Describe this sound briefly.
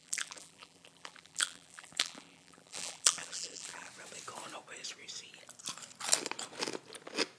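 Close-miked eating: a grilled hot pepper cheese sub topped with potato chips being bitten and chewed, with many sharp crunches of the chips among softer wet mouth sounds.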